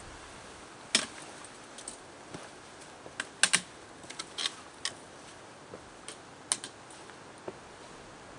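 Trekking pole tips and hiking boots tapping and scraping on rock boulders as a hiker climbs over them: sharp, irregular clicks, the loudest about a second in and around three and a half seconds in, over a steady background hiss.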